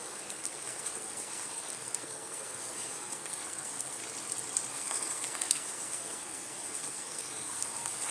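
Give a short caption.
Chicken curry cooking in a pan on the stove, a steady bubbling hiss.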